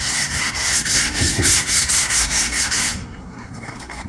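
Sandpaper rubbed by hand in quick back-and-forth strokes along a wooden axe handle, stopping about three seconds in.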